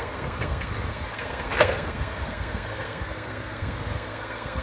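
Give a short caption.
Komatsu hydraulic excavator's diesel engine running steadily while it digs.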